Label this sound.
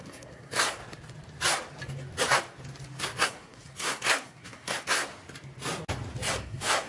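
shovel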